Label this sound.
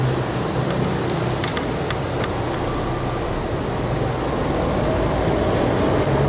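car interior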